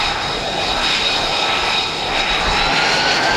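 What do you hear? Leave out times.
F-35 Lightning II's Pratt & Whitney F135 turbofan engine running.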